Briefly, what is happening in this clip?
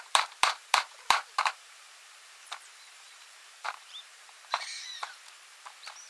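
Knife chopping mutton on a wooden block.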